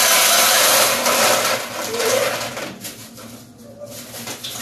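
Dry lentils (dal) poured from a plastic bag into a rigid plastic container, a rushing rattle of grains that is loudest in the first second and tails off over the next two.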